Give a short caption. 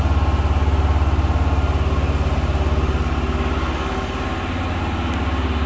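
An engine running steadily at idle.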